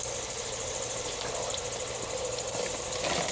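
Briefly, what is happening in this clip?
Battered yellow perch frying in hot canola oil in a deep fryer: a steady sizzle with scattered pops and crackles, starting as the fish goes into the oil.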